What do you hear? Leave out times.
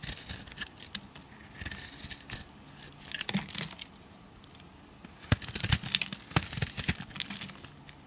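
Snap-off utility knife blade shaving and chipping a bar of soap, in separate strokes, each a quick cluster of clicks and scraping as flakes break away, with short pauses between.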